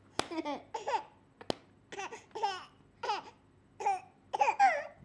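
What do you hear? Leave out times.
Baby laughing and squealing in a quick run of short, high-pitched bursts.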